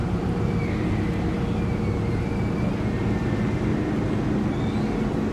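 Diesel engines of Mercedes-Benz Actros heavy-haul trucks running steadily under the load of a 240-ton transformer, a low even drone. A faint high squeal comes and goes over it.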